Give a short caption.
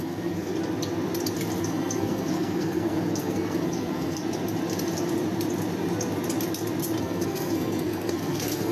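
Egg frying in sesame oil in a wok, the hot oil sizzling with irregular crackles and the spatula now and then scraping the pan, over a steady low hum.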